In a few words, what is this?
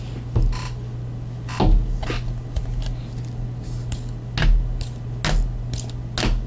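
card holders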